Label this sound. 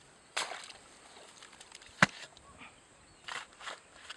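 chopping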